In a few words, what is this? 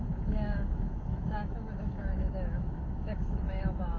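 car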